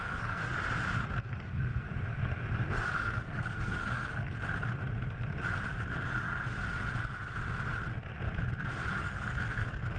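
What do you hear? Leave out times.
Freefall wind rushing over the camera's microphone during a skydive: a loud, steady roar of air.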